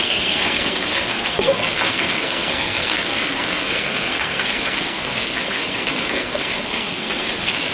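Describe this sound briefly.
Small clear forest brook trickling and splashing, a faint steady hiss of running water.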